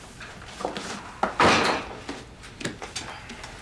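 Handling sounds of a bag or case and nearby objects: several short clicks and knocks, with a longer sliding or scraping sound about one and a half seconds in.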